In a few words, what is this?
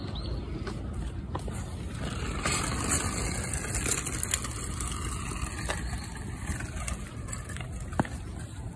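bird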